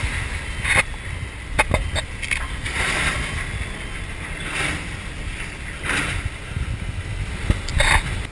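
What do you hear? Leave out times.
Handling noise of a GoPro camera being moved about: scattered sharp knocks.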